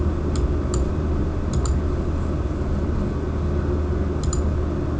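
Computer mouse clicking: several faint, sharp clicks, some in quick pairs, over a low steady hum.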